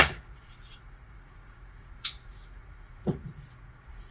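Gloved hands slitting the seal on a cardboard trading-card box: a short loud rip of the seal right at the start, then a sharp click a couple of seconds in and a softer knock a second later as the box is handled.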